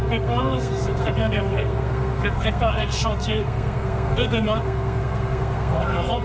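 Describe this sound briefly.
Case IH tractor engine running steadily, heard from inside the cab.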